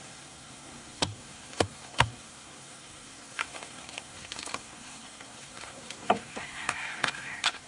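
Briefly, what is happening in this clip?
Tool striking wood in irregular runs of sharp knocks with pauses between, typical of chopping or hammering timber during construction. A steady high hiss runs underneath.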